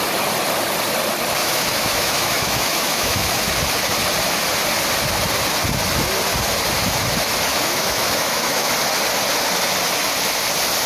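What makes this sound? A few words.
water cascade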